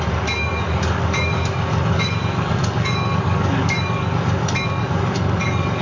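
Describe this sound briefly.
Small diesel switcher locomotive running as it creeps toward the listener.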